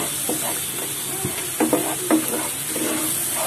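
A watery spice paste with fried onions sizzling in oil in a frying pan, with a spatula stirring and scraping through it a few times. The ground spices are being fried down until the raw smell goes.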